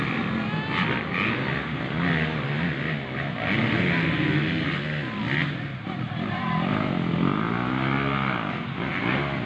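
Motocross dirt bike engines revving through the gears on a muddy track, their pitch rising and falling as riders open and close the throttle, with a strong rise and fall about seven seconds in.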